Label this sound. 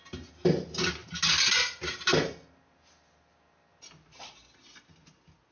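metal clatter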